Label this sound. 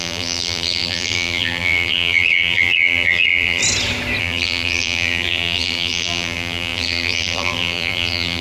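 bird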